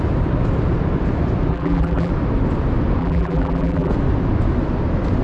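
Footsteps on a dirt trail, about two a second, over a steady low rumble.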